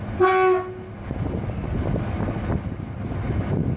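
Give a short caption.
Short horn blast from a diesel shunting locomotive.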